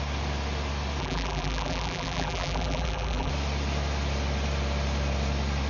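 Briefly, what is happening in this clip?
Large sawmill band saw machinery running steadily with a deep hum.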